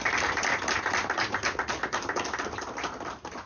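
Audience applauding, a dense patter of many hands clapping that fades away near the end.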